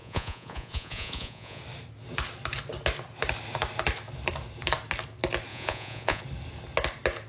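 Metal spoon stirring wet diced mango in a plastic tub, clicking and scraping against the sides in irregular clicks, several a second.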